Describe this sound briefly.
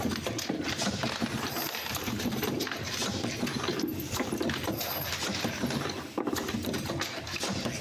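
Semi-automatic perfume filling and crimping machine running, with a dense run of clicks and glass vials clinking over steady machine noise.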